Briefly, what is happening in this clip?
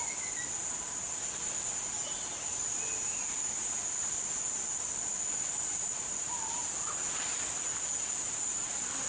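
Steady, high-pitched insect drone of a forest insect chorus.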